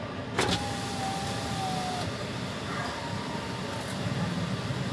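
Ford Ranger's electric power window being lowered: a click as the motor starts, then a steady motor whine for about a second and a half. A second, fainter whine follows about two seconds later.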